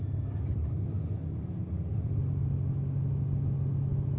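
Cummins ISL9 diesel engine of a 2010 NABI 40-SFW transit bus running, heard from inside at the rear of the bus. Its low hum grows a little louder and steadier about halfway through.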